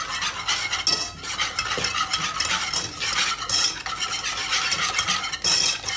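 Wire whisk beating eggs and sugar in a nonstick saucepan: a fast, continuous rattle and scrape of the wires against the pan that cuts off abruptly at the end.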